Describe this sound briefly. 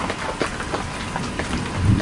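Rain falling in a night thunderstorm, with many close drops pattering.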